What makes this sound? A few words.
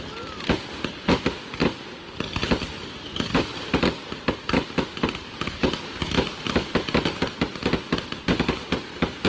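fireworks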